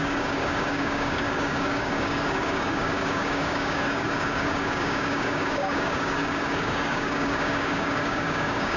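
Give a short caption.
Cessna Citation M2's twin Williams FJ44 turbofans at takeoff power, heard inside the cockpit.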